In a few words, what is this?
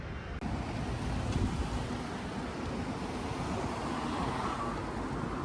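vehicle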